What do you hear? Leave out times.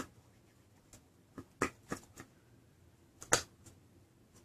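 Sharp clicks and light knocks of foam-blaster parts being handled and set down on a tabletop, about eight at uneven intervals.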